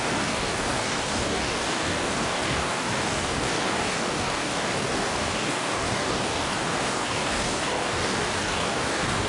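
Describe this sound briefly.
Loud, steady static hiss from an analog FPV video receiver with no signal. The video link from the aircraft is lost and the picture is all snow.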